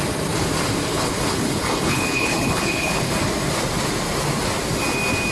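Small automatic toilet paper roll band saw cutting machine running with a steady mechanical noise. A thin high whine comes in twice, for about a second and a half each time.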